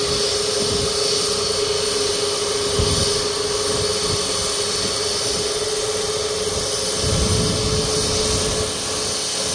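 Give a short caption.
Caribbean Airlines Boeing 737's jet engines whining steadily at low power as the airliner taxis.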